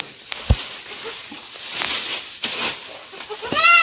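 Rustling of leafy fodder being handled, with one dull thump about a second in. Near the end comes a single short goat bleat that rises and falls.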